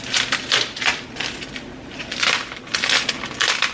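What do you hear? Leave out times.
A thin, flexible fiberglass shell and its plastic sheeting crinkling and crackling as they are peeled up by hand off a foam mold, in irregular crackles.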